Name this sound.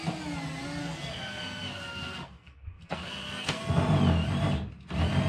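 power drill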